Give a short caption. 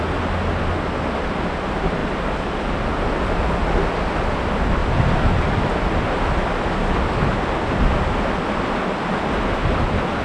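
Heavy rain falling steadily, an even, dense hiss.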